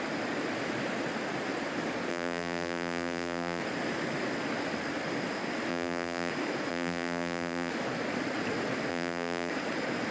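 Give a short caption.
River water rushing steadily over rocks, an even rush with no breaks, and a faint steady high-pitched tone above it.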